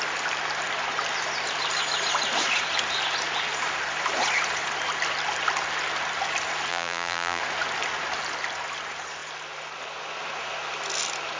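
River water flowing steadily, an even rush with faint scattered ticks. It fades a little about nine and a half seconds in, and two short hissy bursts follow just after.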